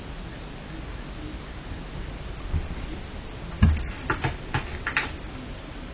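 Camera-handling noise as a cat paws at the filming device: a thump about three and a half seconds in, then a short run of light clicks and taps with a faint high ringing, over a steady hiss.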